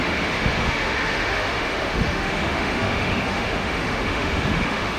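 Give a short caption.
Mitsubishi CRJ-900 regional jet's twin rear-mounted GE CF34 turbofans running up for takeoff.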